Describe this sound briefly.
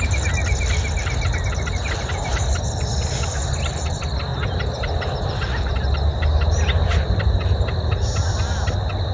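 Crickets and other insects calling in a steady chorus: a fast, even ticking and a thin high whine that hold through the whole stretch. A few short bird calls sound over it, with a low rumble on the microphone underneath.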